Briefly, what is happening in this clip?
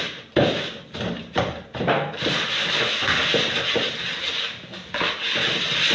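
Wooden spoon creaming butter and sugar by hand in a plastic bowl.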